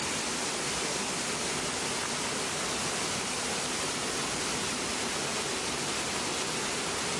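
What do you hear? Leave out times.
Steady rush of water at a river waterfall: an even, unbroken hiss.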